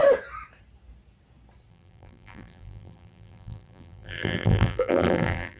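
A short laugh, then quiet, then a loud burst of coughing about four and a half seconds in: a reaction to the burn of a very hot pepper sauce that has just been tasted.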